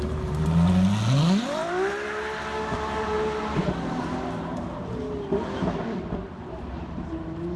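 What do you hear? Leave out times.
Ferrari LaFerrari's V12 with a valveless exhaust, revving and accelerating hard, its pitch climbing and falling again and again.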